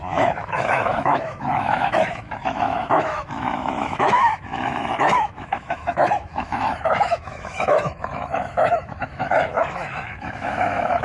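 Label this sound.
dog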